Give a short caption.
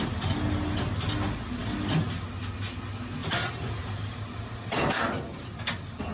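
Tyre-fitting work.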